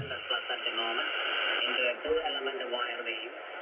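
Single-sideband voice from the 40-metre amateur band, received in LSB mode with a 3 kHz filter and heard through the ATS25X1 receiver's small speaker: thin, narrow-band speech. The receiver is not making its earlier whining noise, and the sound dips for a moment near the end.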